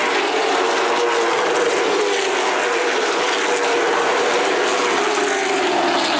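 A pack of late model stock cars' V8 engines running at racing speed, several engines heard at once in a steady, loud drone whose pitch sags slightly toward the end.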